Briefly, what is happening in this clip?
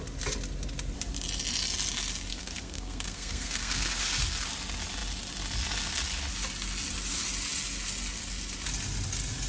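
Rice logs frying in a little oil on a cast-iron griddle pan: a steady sizzle, with a few light knocks as wooden spatulas turn them against the pan.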